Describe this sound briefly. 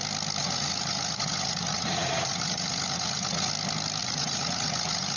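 Curtiss P-40 Warhawk's V12 aircraft engine cold-starting.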